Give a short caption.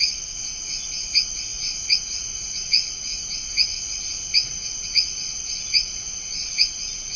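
Steady night chorus of rainforest insects.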